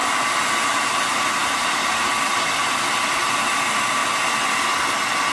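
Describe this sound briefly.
Handheld hair dryer running steadily: a constant rush of blown air with a steady high whine from its motor.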